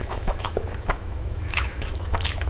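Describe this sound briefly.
Close-miked eating sounds: chewing and crunching crisp food, with many sharp mouth clicks and smacks and a few louder crunches, over a low steady hum.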